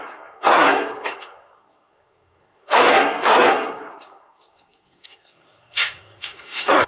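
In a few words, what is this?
pistol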